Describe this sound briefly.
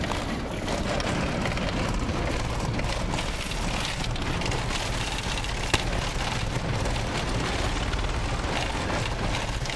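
Inside the cab of a Toyota Land Cruiser driving over a corrugated sand track.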